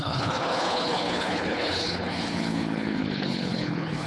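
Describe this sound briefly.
2014 Honda Grom's single-cylinder engine idling with an even, quick pulse.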